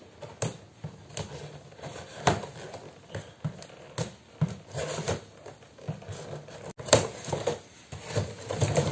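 Scissors being used to open a gift box: irregular snips and clicks with the rustle of packaging being cut and handled, the sharpest click a little past halfway.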